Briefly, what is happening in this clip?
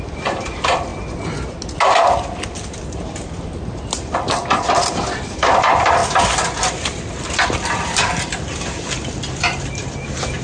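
Aluminum extension ladder clanking and rattling as it is lifted off the ground and stood upright.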